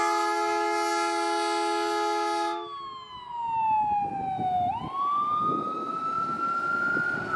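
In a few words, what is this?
siren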